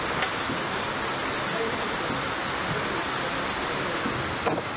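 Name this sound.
factory noise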